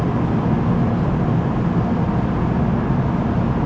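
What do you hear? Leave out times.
Steady low rumbling background noise of a shinkansen station platform, with a faint low hum that fades in and out.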